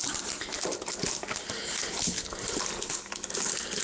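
Cellophane shrink wrap being peeled and torn off a cardboard trading-card box: irregular crinkling and crackling, with a few louder snaps of the plastic, the first about a second in.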